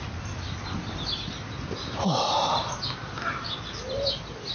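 A man lets out one short, breathy sigh with falling pitch about two seconds in. Otherwise it is quiet, with faint bird chirps.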